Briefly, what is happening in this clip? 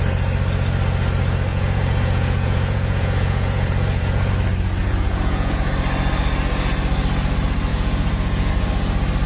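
Zetor 5011 tractor's three-cylinder diesel engine running steadily under load while pulling a two-furrow plough, loud and close as if heard from the cab.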